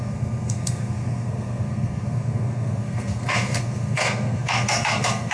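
Steady low hum with a run of about ten quick, light clicks and taps from about two and a half seconds in: hands handling the camera setup close to the microphone.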